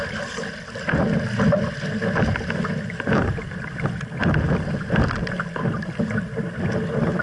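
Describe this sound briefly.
Water rushing and splashing along the hull of an RS Aero sailing dinghy under way, with wind buffeting the microphone. The loudness rises and falls unevenly with the gusts and waves.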